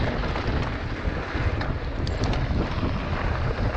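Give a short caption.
Mountain bike ridden fast down a dirt singletrack: a steady rush of wind buffeting the handlebar-mounted camera's microphone over the rumble of the tyres on the trail.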